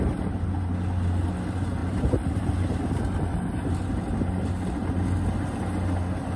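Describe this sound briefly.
Kubota DC70 Plus combine harvester, modified, running steadily as it cuts rice, with a low engine hum and the clatter of the machine.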